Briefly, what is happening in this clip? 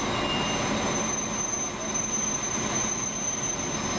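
EN57 electric multiple unit rolling slowly into the platform.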